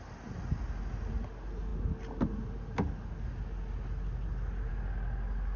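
Front door of a Range Rover Sport SVR being unlatched and swung open: a few sharp clicks about two seconds in, over a low rumble that builds steadily.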